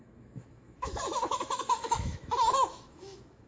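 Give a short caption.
A baby laughing in high-pitched bursts.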